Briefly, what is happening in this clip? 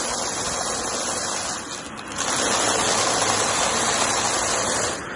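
Shark Navigator upright vacuum running over carpet as it sucks up a pile of small crushed debris, the bits crunching and rattling up the nozzle.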